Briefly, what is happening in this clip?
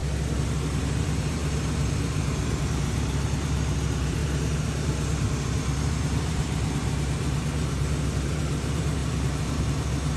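1978 Pontiac Firebird Trans Am's 6.6-litre V8 idling steadily, heard close up in the open engine bay.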